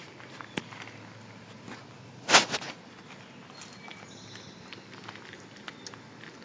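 Camera handled up close: scattered light clicks and knocks, and one loud rubbing burst lasting under half a second about two seconds in.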